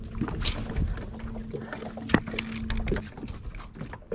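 Fishing gear being handled on a boat deck: a run of small clicks and taps, with one sharp click a little past two seconds in. Underneath are water lapping against the hull and a steady hum that stops about three seconds in.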